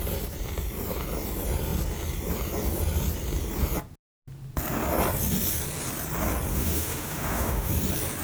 Sound effects > Objects / House appliances
Pencil scribble slow long
Pencil scribbles/draws/writes/strokes slowly for a long amount of time.
pencil, draw